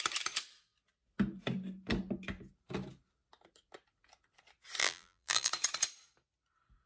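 Clicks, knocks and sliding scrapes of a striker-fired pistol being reassembled: a slide is run back onto its polymer frame and locked into place. The sounds come in short clusters with brief pauses between.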